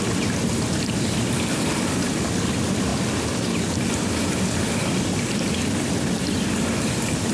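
Steady outdoor background noise, an even low rush with no distinct events, and a few faint ticks.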